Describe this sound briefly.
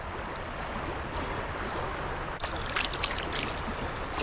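Creek water running steadily.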